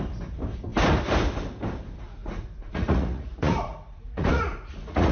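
Bodies slamming onto a wrestling ring's mat and boards. The loudest crash comes about half a second in, after a lift and slam, followed by several sharper thuds on the ring. A short shout is heard between the later thuds.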